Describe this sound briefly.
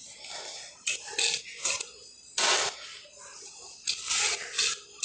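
Gloved hands handling and taking apart an aluminium soft-plastic lure mould: irregular metal clicks, knocks and small clinks.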